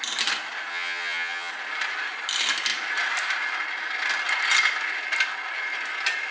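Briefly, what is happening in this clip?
Motorized chain-driven marble elevators running with a steady mechanical whir, while glass marbles roll along plastic track and circle in plastic funnel bowls, with many sharp clicks and clacks as the marbles hit track pieces and each other.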